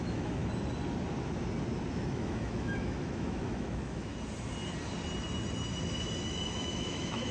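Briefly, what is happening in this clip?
Long Island Rail Road train running through the station with a steady rumble on the rails.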